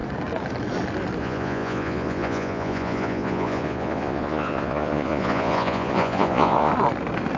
London, UK, St James Park - Chattering Geese
Went to do some test recordings for a project regarding geese, thought this was a nice interaction. The geese were expecting to be fed, instead were faced with a microphone. They came pretty close up and were basically were honking into the mic.
17 February, ~13:00